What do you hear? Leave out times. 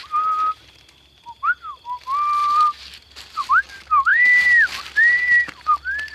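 A person whistling in phrases of short, gliding, arching notes, with pauses between the phrases.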